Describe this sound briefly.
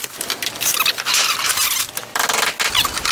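Irregular knocking, scraping and clattering from hand work on wood and tools.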